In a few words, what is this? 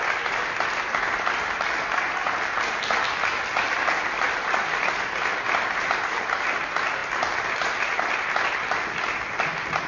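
audience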